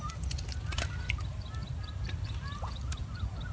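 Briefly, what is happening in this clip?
Water dripping and trickling, with many scattered small drops and clicks, as a fish trap is handled at the water.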